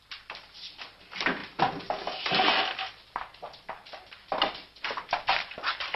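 A class of pupils getting up from wooden school desks: a run of scattered knocks and clatter from desks and books, with shuffling movement, heaviest about one and a half to two and a half seconds in.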